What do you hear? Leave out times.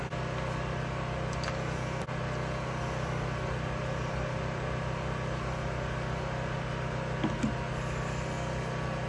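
Steady low hum in a small room.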